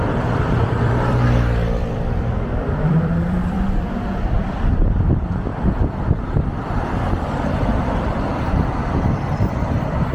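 Busy city street traffic heard from a moving bicycle: a motor vehicle's engine runs close by and rises in pitch as it pulls away about two and a half seconds in, over steady road rumble.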